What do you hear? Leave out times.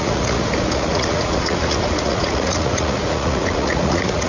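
Raccoon chewing seed and cracked corn: faint, irregular crunching clicks over a steady low hiss.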